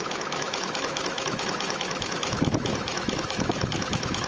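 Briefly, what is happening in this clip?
Hair brush tufting machine running, its head punching bristle tufts into an orange plastic brush body with a rapid, even mechanical clatter.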